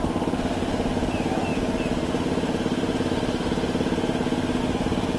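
An engine idling steadily, with an even, rapid pulse.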